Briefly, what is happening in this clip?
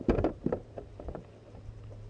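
Irregular knocks, bumps and clatter on a kayak, over a steady low hum.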